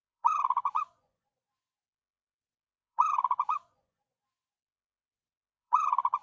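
Zebra dove (perkutut) call: a short run of quick cooing notes, given three times about two and a half seconds apart. It is played as a lure call to draw in wild zebra doves.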